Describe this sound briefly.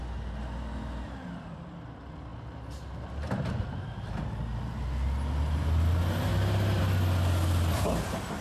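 Automated side-loader garbage truck's diesel engine running as it creeps up the street, with clunks as its arm lifts and dumps a cart and a few high squeals.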